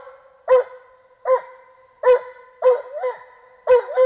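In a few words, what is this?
dog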